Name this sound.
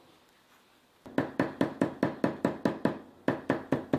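tapping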